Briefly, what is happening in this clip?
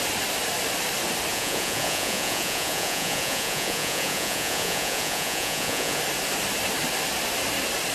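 Water pouring over a small weir and splashing into the pool below: a steady, unbroken rush of falling water.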